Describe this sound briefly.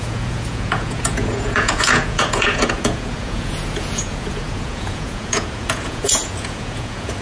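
Small metal clicks and light knocks from hand work on a dirt bike's rear brake caliper, as the pads and a screwdriver tap against it. They come irregularly.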